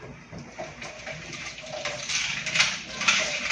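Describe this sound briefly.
Washing up at a kitchen sink: scattered clinks and knocks of dishware.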